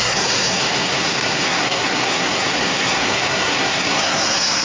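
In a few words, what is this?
river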